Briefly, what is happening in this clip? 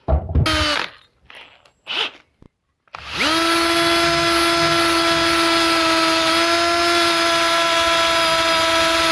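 Cordless drill spinning a wire brush against a rusty steel hatchet head to strip the rust.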